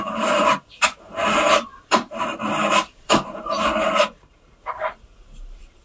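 A flat file pushed across the metal sole of a Kakuri hobby trimming plane to flatten it: about four scraping strokes, each under a second, with a sharp click between strokes as the file is set back down. The filing stops about four seconds in, with one short scrape after.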